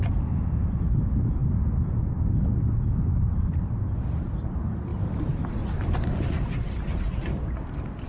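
A low, steady rumble throughout, with a few sharp clicks and a brief rattle about two-thirds of the way through as the fishing pole and its pole pot are handled.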